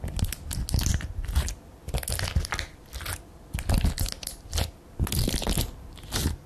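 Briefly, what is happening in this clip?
Clear slime packed with bubbles and star-shaped beads being pressed, poked and squeezed by hand in a glass bowl, giving a steady run of irregular sticky crackles and pops.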